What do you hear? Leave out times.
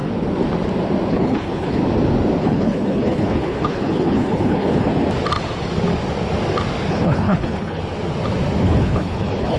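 River water rushing steadily, with wind buffeting the microphone.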